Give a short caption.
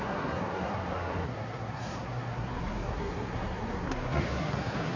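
Street traffic noise: a steady hum and rumble of passing vehicles, with a couple of brief clicks.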